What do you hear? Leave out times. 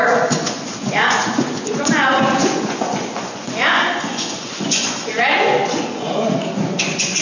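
Hoofbeats of a pony cantering on the soft dirt footing of an indoor arena, with indistinct voices speaking at intervals over them.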